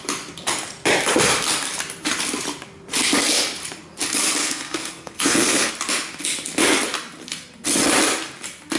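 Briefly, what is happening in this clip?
Cowboy boots stomping and grinding on the crushed remains of model train houses.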